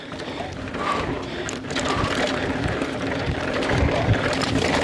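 Mountain bike ridden fast down a rough dirt trail: tyres rolling and the bike rattling over bumps, with irregular low thuds, louder in the second half.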